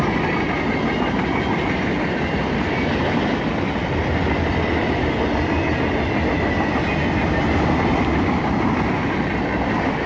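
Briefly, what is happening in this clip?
Freight cars of a long CSX mixed freight train rolling past: a steady, loud rumble of steel wheels on the rails with a continuous clatter of wheel sets.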